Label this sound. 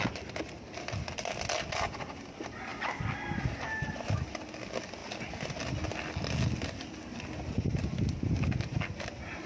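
rooster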